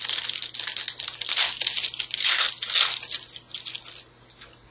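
Yu-Gi-Oh booster pack's foil wrapper crinkling and being torn open by hand, a dense crackle with a few louder rips in the middle that dies away after about four seconds.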